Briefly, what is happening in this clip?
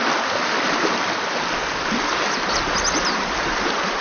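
A river flowing, a steady rush of water.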